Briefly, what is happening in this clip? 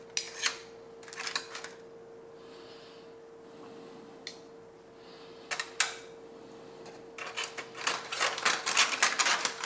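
Knife slicing a rested beef brisket in a foil-lined metal sheet pan, with a fork holding the meat: several bursts of quick clicking and scraping as the blade saws and hits the foil and pan.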